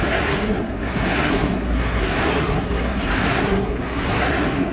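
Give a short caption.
Roots-supercharged 572 cubic-inch big-block Chevy V8 running steadily at about 1,800 rpm.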